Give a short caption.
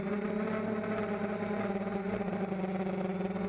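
Motor vehicle engine running continuously close to the microphone.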